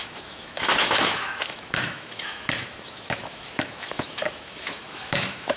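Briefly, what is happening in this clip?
Trampoline being bounced on.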